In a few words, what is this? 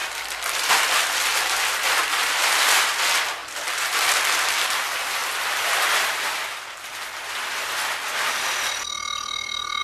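plastic wrap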